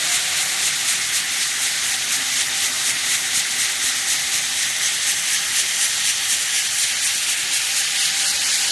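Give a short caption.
Adhesive tape slitting and rewinding machine running, winding clear packing tape onto rows of cores on two shafts.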